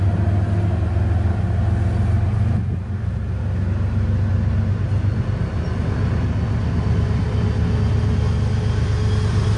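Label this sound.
train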